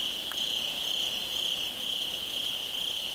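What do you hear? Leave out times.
Steady night chorus of crickets trilling on one high, finely pulsing note.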